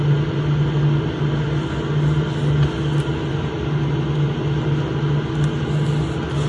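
Steady low hum with a constant hiss from a running household machine.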